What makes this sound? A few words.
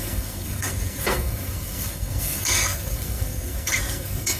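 spatula stirring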